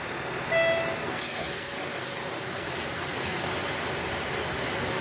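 Diesel railcar moving slowly away from a station, its running noise steady underneath, while the wheels squeal on the rails in a high, steady tone from under one and a half seconds in that jumps higher partway. A short tone sounds briefly about half a second in.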